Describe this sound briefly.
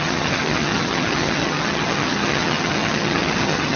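Steady rush of water pouring over a small waterfall into a river pool.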